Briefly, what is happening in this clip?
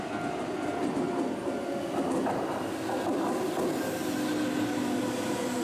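Keihan electric train moving through the station.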